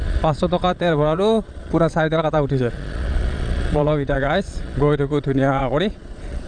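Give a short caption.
A man talks over the low rumble of a moving motorcycle.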